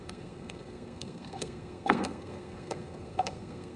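Scattered light clicks and taps from hand handling, with one louder knock about two seconds in.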